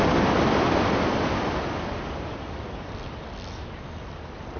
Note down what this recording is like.
At the beach, Sound of the waves, Zoom H2n MS+XY